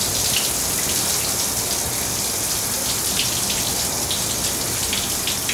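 Shower running: a steady hiss of falling spray, with a few faint splashes.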